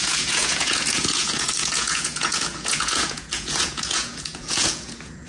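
Foil wrapper of a Pokémon trading card booster pack crinkling and tearing as it is opened by hand: a dense run of small crackles that dies down about four and a half seconds in.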